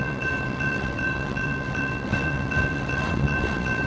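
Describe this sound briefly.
Freight train of autorack cars rolling steadily past a grade crossing, the wheels making a continuous rumble and clatter on the rails. Over it sounds a steady, ringing high tone, the crossing bell that rings while the signals are active.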